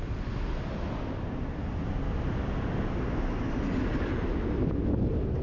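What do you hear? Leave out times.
Steady road noise of a car driving.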